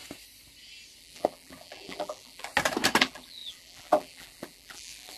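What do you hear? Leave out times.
Scattered light knocks and clicks.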